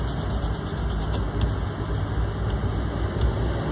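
Fingertips rubbing gold metallic paste over embossed cardstock: a faint, quick scratchy rubbing with light ticks as the fingers pass over the raised pattern.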